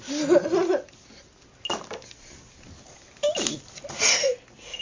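A toddler babbling in short wordless vocal bursts, with a sharp click about two seconds in.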